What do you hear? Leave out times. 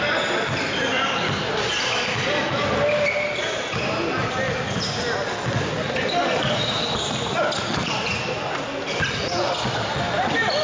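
Indoor basketball game: a basketball bouncing on the hardwood court amid indistinct shouting and talking from players and spectators, echoing in a large gym.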